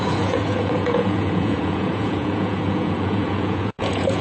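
Almonds, cashews, coconut and raisins lightly roasting in desi ghee on a low flame: a steady sizzle with scattered clicks of a wooden spoon stirring against the pot. The sound breaks off for an instant about four seconds in, and the crackle is brighter after it.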